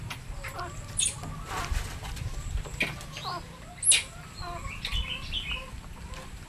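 Scattered short chirping animal calls, with one sharp high call sweeping downward about four seconds in, the loudest sound, over a low steady rumble.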